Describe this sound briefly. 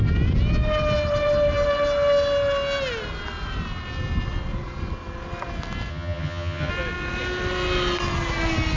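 Electric motor and 7x5 propeller of a foam RC jet (2806.5-size 1800 kV motor on 4S) whining in flight, the pitch rising and falling with throttle and with each pass.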